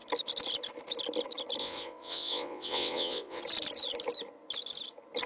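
Paper rustling as the pages of a large art book are handled and turned, a run of irregular crisp swishes and scrapes with brief pauses.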